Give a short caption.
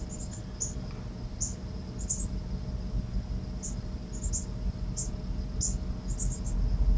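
Crickets chirping faintly.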